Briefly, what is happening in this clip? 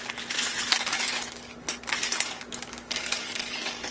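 Small plastic Lego pieces clattering onto a tabletop as a bag of parts is emptied out.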